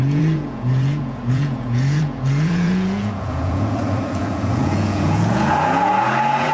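Off-road 4x4's engine revved in about five quick bursts, settling low, then climbing and held at higher revs from about five and a half seconds in, with a steady whine over it.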